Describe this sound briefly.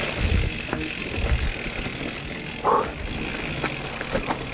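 Riding a full-suspension mountain bike down a dirt forest singletrack: the rush of wind on the camera microphone and tyres rolling over dirt and dry leaves, broken by frequent thuds and rattles as the bike hits bumps.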